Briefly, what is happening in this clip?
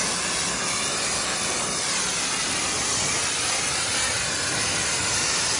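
Pressure washer spraying a continuous jet of water onto concrete to rinse it: a steady hiss whose tone wavers slowly as the spray moves.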